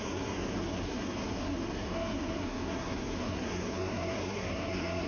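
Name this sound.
machine hum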